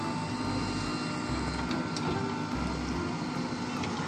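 Diesel engine of a JCB 3DX backhoe loader running steadily while its backhoe arm digs in mud.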